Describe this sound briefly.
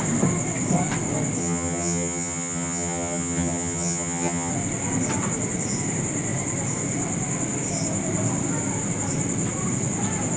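Insects trilling continuously in one steady high-pitched note.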